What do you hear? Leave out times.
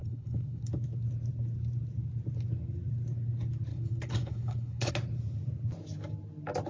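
Workbench handling noise: scattered light clicks and taps of hand tools and knobs against the amplifier's metal front panel, over a low steady hum.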